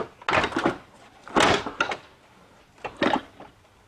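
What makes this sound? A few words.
car battery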